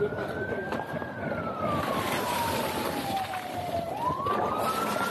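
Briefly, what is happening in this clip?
Emergency vehicle siren in a slow wail.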